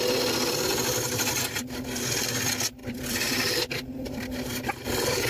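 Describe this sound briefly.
Turning tool cutting a spinning bowl blank of green, wet spalted ash on a wood lathe: a steady rasping scrape that breaks off briefly whenever the tool lifts from the wood, over the hum of the running lathe.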